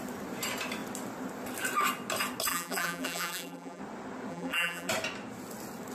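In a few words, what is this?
cookware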